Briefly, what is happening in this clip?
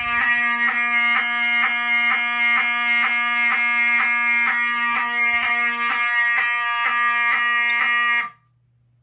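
Ellenco 45S-HSD-24 fire alarm horn strobe, a rebranded Wheelock 7002T, sounding its horn loudly and continuously after a manual pull station is pulled.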